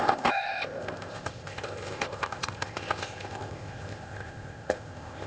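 Skateboard wheels rolling over asphalt, then scattered sharp clacks of boards hitting the ground. A short high-pitched call rises and falls about half a second in.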